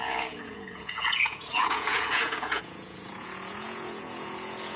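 Motorbike engines: one falls in pitch early on, then comes a loud rough noisy stretch lasting a couple of seconds. After that a quieter engine rises in pitch as it revs up.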